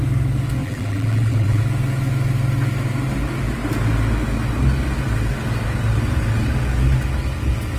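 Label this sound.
rumble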